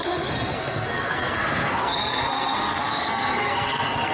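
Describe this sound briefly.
Volleyball play in a large, echoing hall: a volleyball bounced and struck, over the steady babble of players and spectators.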